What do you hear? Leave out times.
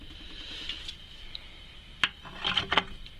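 Scattered metallic clinks and knocks as a steel brake backing plate is handled and fitted over the rear knuckle and wheel hub.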